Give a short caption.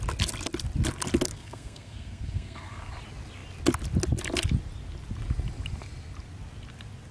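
Small live fish flapping and splashing in a plastic basin of shallow water, in irregular clusters of splashes and slaps.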